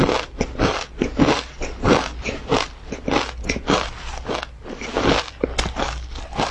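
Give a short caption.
Close-up crunching and chewing of crisp ice cream coating pieces crusted with black sesame seeds.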